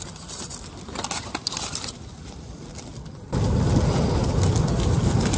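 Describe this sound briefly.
Dry esparto grass strands rustling and crackling in sharp little clicks as they are plaited by hand into a braid.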